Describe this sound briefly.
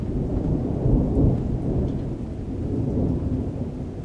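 Steady rain falling.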